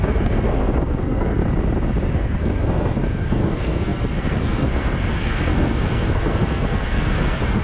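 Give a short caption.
Motorcycle riding, its engine running under heavy wind rush on the microphone.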